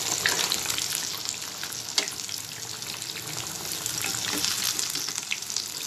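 Fish pieces coated in a gram-flour (besan) spice marinade deep-frying in hot oil: a steady sizzle thick with small crackles and pops, with one sharper click about two seconds in.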